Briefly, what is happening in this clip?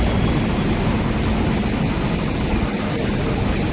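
Hong Kong Light Rail Phase 1 light rail vehicle running away over curved track, its steady low rumble slowly fading.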